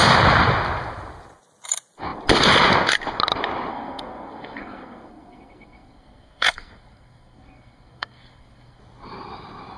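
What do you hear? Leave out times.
A series of 12-gauge shotgun blasts from a Norinco Model 87, a replica of the Winchester 1887 lever-action shotgun. About half a dozen loud shots each trail off in a long echo, with shorter sharp cracks and clicks between them.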